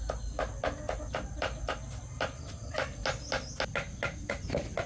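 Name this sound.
knife chopping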